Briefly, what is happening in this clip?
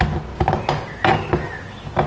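A spoon clicking and tapping against the inside of a metal mug as raspberries and sugar are mashed in it.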